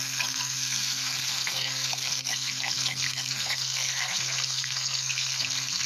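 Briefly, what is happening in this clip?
Chopped tomato and chili for sambal sizzling as they fry in oil in a metal wok, with a metal spatula and spoon stirring and scraping against the pan.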